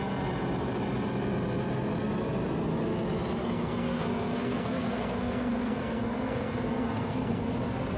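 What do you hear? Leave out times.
A pack of autocross race cars, small hatchbacks, running hard together on a dirt track. Several engines overlap at high revs, their pitches rising and falling as the drivers work the throttle.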